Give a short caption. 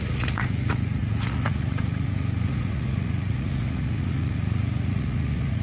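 A large engine running steadily, a low even hum.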